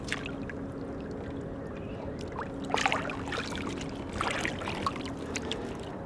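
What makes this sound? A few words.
water splash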